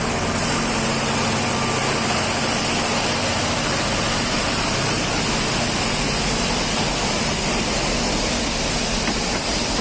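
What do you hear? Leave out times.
Freight train hauled by G22UB diesel-electric locomotives passing close by. The locomotives' diesel engines run loud and steady, and after they go past the freight wagons roll by on the rails.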